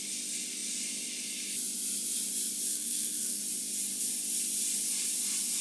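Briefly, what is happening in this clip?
GAAHLERI Mobius dual-action airbrush spraying paint at 0.12 MPa: a continuous hiss of air and paint that swells and eases as the lines are drawn.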